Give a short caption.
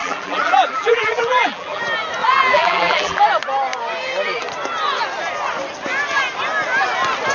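Many voices of parents and players shouting and calling at once across a youth soccer field, none of it clear enough to make out as words. A few short sharp knocks come through the voices.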